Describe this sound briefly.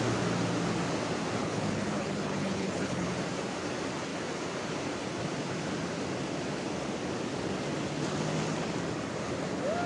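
Ocean surf breaking and washing up over a shallow sandy beach: a steady rush of waves and foam.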